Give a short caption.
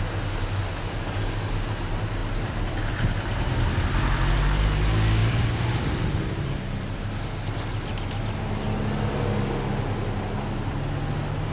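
Motor vehicle engine running steadily.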